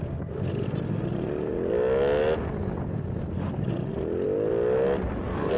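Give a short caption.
Motorcycle engine accelerating, its pitch climbing several times as it pulls up through the gears, over steady wind rumble on the microphone.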